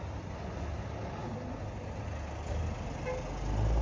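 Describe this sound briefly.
Big coach diesel engines running and moving past at close range over a steady rumble of road traffic.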